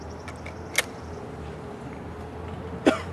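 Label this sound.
cough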